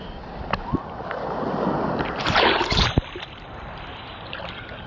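Ocean water sloshing and splashing around a camera held at the surface in choppy surf, with a louder splashing rush of a wave about two and a half seconds in that cuts off sharply.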